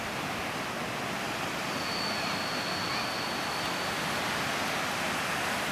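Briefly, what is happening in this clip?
Steady rushing of sea surf washing onto a beach.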